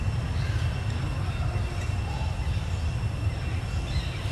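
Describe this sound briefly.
Outdoor ambience: a steady low rumble under two thin, steady high tones.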